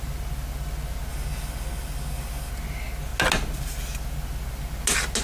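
Sharp clicks from a folding butane lighter being handled: one about halfway, then two close together near the end, over a steady low hum.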